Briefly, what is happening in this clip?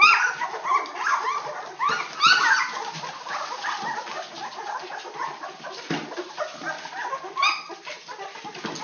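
Two-week-old Old English Sheepdog puppies whimpering and squealing in short, high, rising cries.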